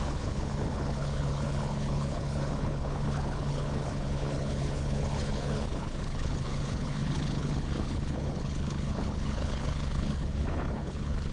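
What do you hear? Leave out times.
Agusta A109-type twin-engine helicopter, its rotor and turbines running as it comes in low and hovers over a helipad to land: a loud, steady drone with a constant low hum.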